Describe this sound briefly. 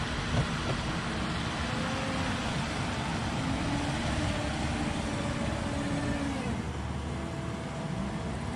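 Diesel engine of a compact earthmoving machine running steadily while working, its pitch shifting a little now and then.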